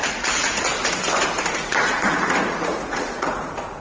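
Small audience clapping: many quick, overlapping hand claps that start at once and gradually die down.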